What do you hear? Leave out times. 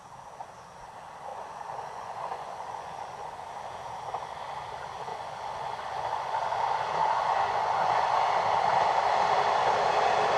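A two-car orange diesel railcar train passing.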